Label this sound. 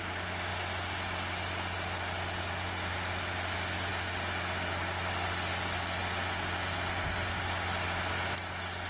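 tractor engine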